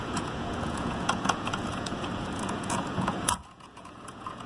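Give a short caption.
Small ticks and scrapes of a test-light probe pushing at the melted plastic of a car amplifier's burnt fuse bank, over a steady hiss.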